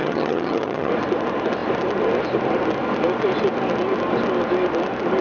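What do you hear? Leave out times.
Steady road and tyre noise inside a car cruising at highway speed, with muffled talk underneath, apparently from the car's radio.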